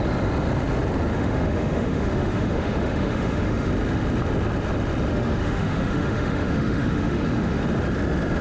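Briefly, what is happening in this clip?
Motorcycle under way, its engine running steadily under a constant rush of riding noise.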